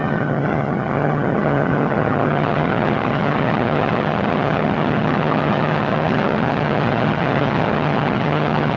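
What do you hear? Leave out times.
Avro Arrow's Pratt & Whitney J75 turbojet on a ground run, its exhaust going into a steaming detuner.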